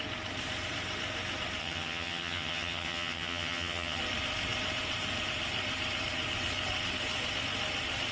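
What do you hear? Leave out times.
A motor running steadily with a hiss over it.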